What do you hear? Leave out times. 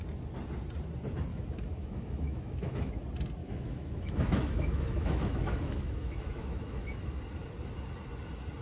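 Electric local train running on the rails, heard from inside the passenger car: a steady rumble of the wheels with scattered clacks over the rail joints.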